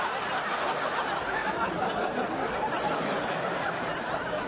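Dense, steady babble of many voices chattering, with laughter mixed in.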